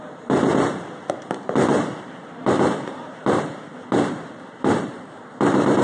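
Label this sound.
machine gun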